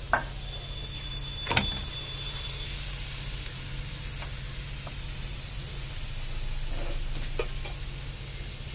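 Spinach paratha sizzling in oil on an iron tawa: a steady soft hiss over a low hum, with a few light taps and clicks, the sharpest about one and a half seconds in.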